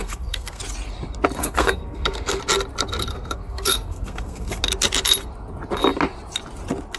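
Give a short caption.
Steel rocker arms clinking and scraping on their rocker shaft as the worn inlet rocker arms of a DAF MX-11 engine are slid off and new ones fitted. There are many sharp metallic clinks at irregular intervals over a faint low hum.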